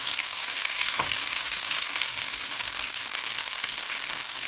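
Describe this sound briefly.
Coated chicken pieces sizzling in shallow oil in a nonstick frying pan: a steady, dense crackle.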